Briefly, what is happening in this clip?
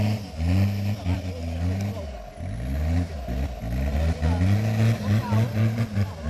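Off-road race vehicle's engine revving hard and repeatedly.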